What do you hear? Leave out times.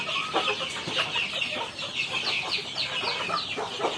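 A flock of young native chickens peeping and clucking continuously in a dense chorus of short high chirps.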